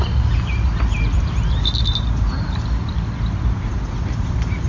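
A small bite bell on a fishing-rod tip jingles briefly about two seconds in, over scattered bird chirps and a steady low rumble.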